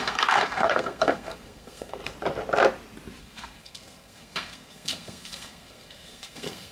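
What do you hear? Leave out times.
Clear acrylic keyboard being handled and set down on a table.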